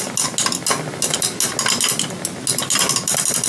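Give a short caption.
Glass stirring rod clinking and scraping against the inside of a glass boiling tube while stirring benzoic acid crystals in hot water to dissolve them.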